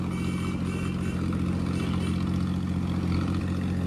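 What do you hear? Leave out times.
Mahindra 265 DI tractor's three-cylinder diesel engine running at a steady speed.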